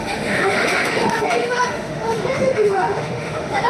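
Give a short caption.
Several children's voices talking and calling out over one another, with crowd chatter behind.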